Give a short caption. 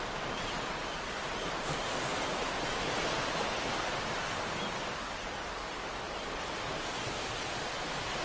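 Sea waves breaking on a rocky shore.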